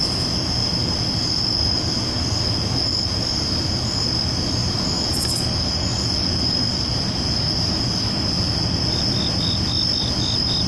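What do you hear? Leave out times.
Crickets chirping in a continuous, steady high-pitched trill over a low, steady background rumble.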